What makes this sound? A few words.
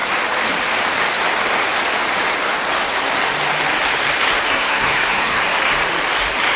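audience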